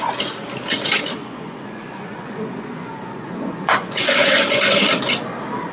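Industrial sewing machine stitching in short bursts: two brief runs of rapid ticking near the start, then a single click and a longer run of about a second past the middle.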